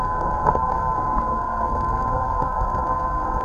Inkūnai, Lithuania, singing spring
Cold clear water spring. When you put a hydrophone in it, you hear strange singing sound
11 August, ~13:00